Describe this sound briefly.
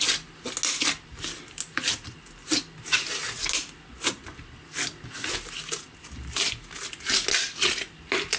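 Hands squeezing, pressing and stretching a sticky clear slime mixed with crushed makeup and glitter, making irregular crackles and small pops as it sticks and pulls apart.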